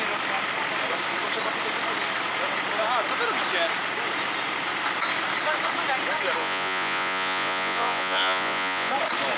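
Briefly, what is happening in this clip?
An off-road 4x4's engine running steadily, under indistinct voices of people nearby and scattered short knocks and clicks.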